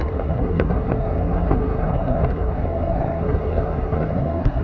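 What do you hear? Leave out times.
Ford Mustang on its stock exhaust, heard from close behind the car, accelerating hard.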